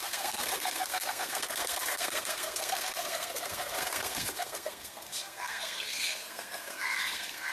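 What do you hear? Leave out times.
Domestic pigeons cooing.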